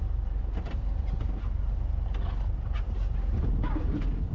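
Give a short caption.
Motor cruiser's inboard engines running at low speed while manoeuvring, a steady low rumble with a few short clicks and knocks.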